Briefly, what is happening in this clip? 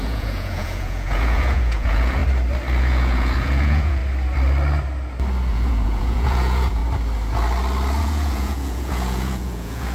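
Zetor tractor diesel engines running hard under load, the revs rising and falling as the tractors drive through mud.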